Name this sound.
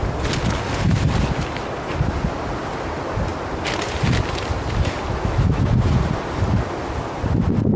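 wind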